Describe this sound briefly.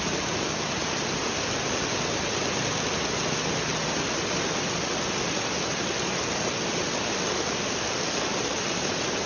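Heavy rainstorm.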